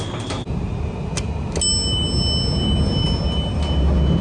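Elevator chime struck once about two seconds in, ringing out with a bell-like tone for about three seconds, over a low rumble.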